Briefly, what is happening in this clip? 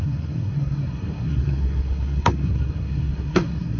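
Low, uneven rumble of vehicle engines.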